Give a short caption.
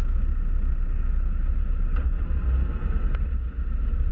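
Motorcycle riding at highway speed: a steady engine drone under loud wind buffeting on the microphone, with a couple of brief dips in level.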